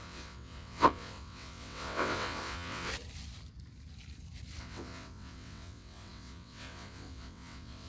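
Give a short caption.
A cleaver chopping cucumber on a wooden cutting board.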